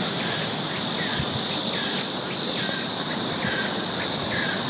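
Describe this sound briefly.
Steady high chorus of chirping insects.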